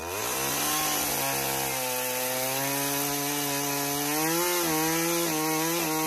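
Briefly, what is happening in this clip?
Two-stroke gas chainsaw cutting into a log at high revs.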